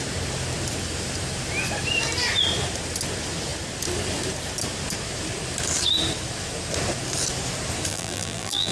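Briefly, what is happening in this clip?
Scattered sharp clicks and scrapes of small fish being cleaned by hand against the blade of a boti.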